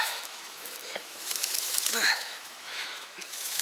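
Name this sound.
heavy breathing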